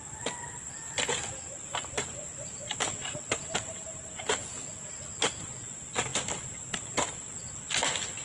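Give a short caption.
Two long-handled hand hoes chopping into sticky soil while weeding between young corn plants.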